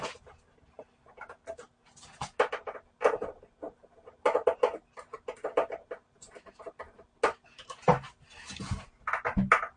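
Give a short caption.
Hands and a small screwdriver working at the edge of a bare LCD TV panel lying on foam packing: irregular scratching, rustling and light clicks.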